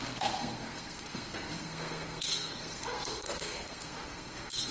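A few sharp, separate clicks in a quiet room: one soon after the start, one at about two and a half seconds, a quick cluster of three at about three and a half seconds, and one more near the end.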